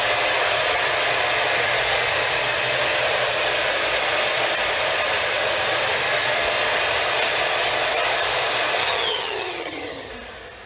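Bissell Big Green Commercial Hercules Slim Vac stick vacuum running at maximum power with a steady high whine, its nozzle in bare-floor mode sucking up a spilled mix of flour, rice and salt. About nine seconds in it is switched off and the motor winds down, its whine falling in pitch.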